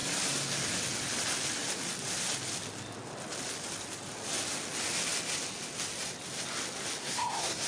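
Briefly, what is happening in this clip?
Steady high hiss of outdoor background noise.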